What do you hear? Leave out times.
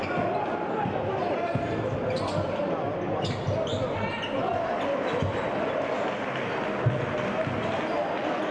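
A basketball being dribbled on a hardwood gym floor under the constant chatter and shouting of a packed crowd in a large echoing hall.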